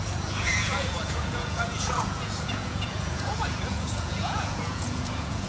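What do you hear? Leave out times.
Outdoor pond-side ambience: a steady low rumble with faint, indistinct distant voices.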